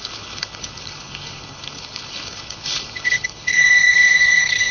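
Metal-detecting pinpointer probe sounding its alarm tone over a metal target in the dug soil. It gives a few short beeps a little after three seconds in, then a steady, louder beep tone that holds.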